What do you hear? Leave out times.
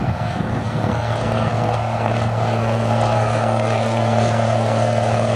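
Diesel engine of a Case IH four-wheel-drive tractor pulling a grain cart through a wheat field, running steadily.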